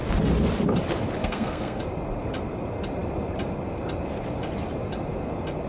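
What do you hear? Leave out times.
A clock ticking faintly and steadily in a quiet room.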